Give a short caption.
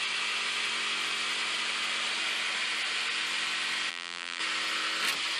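Electric jigsaw cutting through a pine board.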